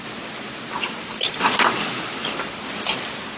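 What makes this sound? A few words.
scissors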